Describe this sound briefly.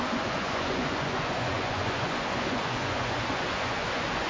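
Shallow underground stream rushing steadily over rocks and a small cascade in a stone-lined tunnel.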